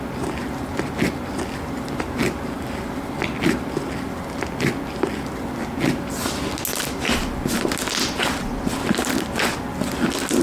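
Fluffy slime being poked and squished with gloved fingers in a clear plastic bowl: irregular short, sharp clicks and pops, coming much thicker from about six seconds in.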